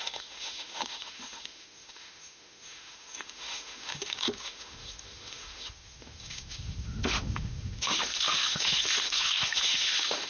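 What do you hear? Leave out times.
A knife cutting a raw whole chicken on a wooden chopping board, with several sharp knocks of the blade on the wood.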